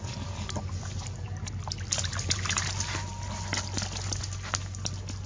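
Monkeys splashing and scampering through a shallow muddy puddle: short, irregular splashes and patters, thickest in the middle, over a steady low hum.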